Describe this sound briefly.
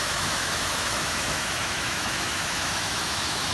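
Muddy floodwater pouring over the broken edge of a street into a large collapsed hole: a steady, loud rushing of falling water.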